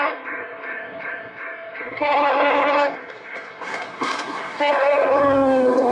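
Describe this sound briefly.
Train horns sounding several multi-tone chord blasts.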